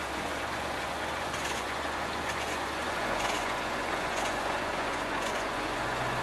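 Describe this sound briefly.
Caterpillar C7 diesel engine of a 2006 Chevy C7500 water truck idling, with a steady low hum.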